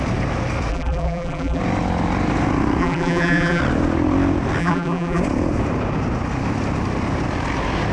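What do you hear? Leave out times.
Motocross dirt bike engine heard from on board, revving up and dropping back again and again as the rider accelerates and shifts gears.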